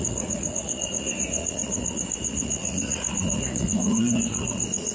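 Crickets chirping in a steady, fast, even pulse, with a second insect trilling on one steady note. About three to four seconds in, a brief low hum rises above them.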